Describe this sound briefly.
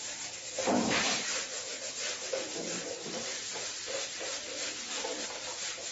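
A cloth wiping a whiteboard clean: a faint, steady run of rubbing strokes.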